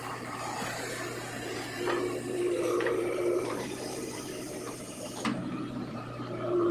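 Diesel engine of heavy earth-moving machinery running with a steady drone. A higher whine rises over it in spells as the machine works, and a single sharp knock comes about five seconds in.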